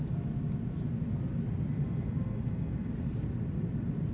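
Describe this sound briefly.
Steady low rumble inside the cabin of an Airbus A330-300 on approach, heard from a window seat behind the wing. The sound is its Rolls-Royce Trent 772B engines and the airflow over the lowered flaps.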